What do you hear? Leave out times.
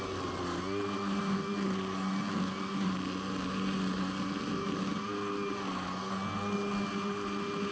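A motor running steadily throughout, a hum with a higher whine above it, its pitch wavering a little now and then.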